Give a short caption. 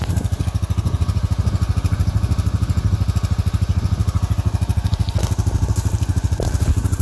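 Yamaha Grizzly 700 ATV's single-cylinder engine idling steadily, with a few brief knocks and clatters along the way.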